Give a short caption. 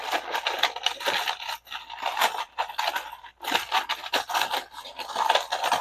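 Loose plastic Lego bricks clattering and scraping as a hand rummages through them in a small cardboard box, with a few brief pauses.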